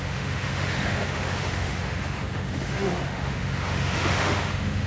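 Small waves lapping and washing up a sandy shore, one wash swelling about four seconds in, over a steady low rumble.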